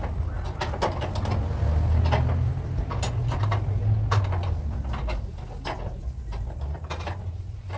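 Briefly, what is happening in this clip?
Repeated sharp metal clicks and taps of hand tools working at a car's front brake hub.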